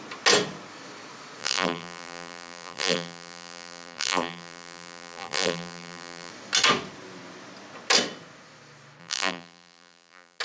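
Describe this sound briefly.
A slow, even ticking.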